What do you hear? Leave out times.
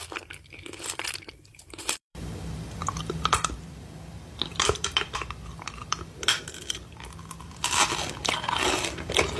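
Close-up eating sounds: a person chewing crunchy food, with bites and wet crackling, in several separate stretches.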